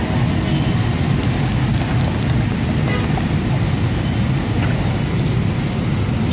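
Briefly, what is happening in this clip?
Steady low rumble of road traffic and running engines, with faint voices in the background.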